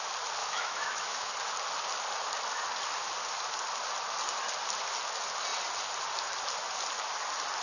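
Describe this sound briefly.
Freezing rain falling steadily: an even, dense hiss of fine drops with many small ticks, mostly high-pitched with little low end.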